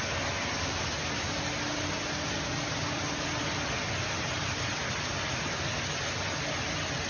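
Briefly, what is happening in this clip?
Formcook Teflon-belt cooking line with gas oven and steam tunnel running: a steady, loud machinery rush with a low hum and a few faint steady tones.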